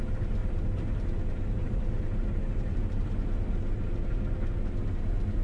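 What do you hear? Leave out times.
Claas Lexion 670 combine harvester running steadily: a deep engine drone with a steady whine from the machinery above it.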